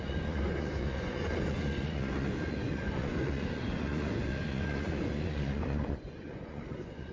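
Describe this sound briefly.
Aurizon freight train's container wagons rolling past close by, a steady rumble of steel wheels on the rails.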